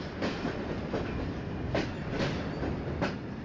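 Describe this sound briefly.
Freight train of tank wagons passing close by.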